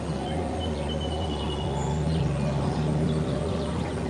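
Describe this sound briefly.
Outdoor summer ambience: a steady low hum under scattered short, high bird or insect chirps.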